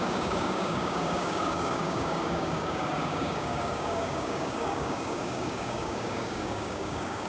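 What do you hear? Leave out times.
Osaka Midosuji Line subway train pulling into the platform and slowing to a stop, wheels on rail and running gear giving a loud rumble with several steady tones.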